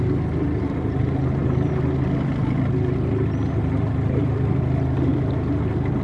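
Tiller-steered outboard motor running steadily at an even speed, pushing a small flat-bottomed boat under way.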